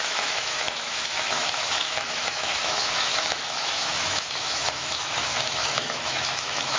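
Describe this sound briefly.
Marinated hilsa fish pieces frying in hot mustard oil in a steel wok: a loud, steady sizzle and crackle of spattering oil.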